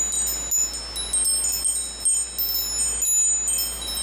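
Wind chimes ringing: many high, clear notes struck at irregular moments, each one ringing on and overlapping the next.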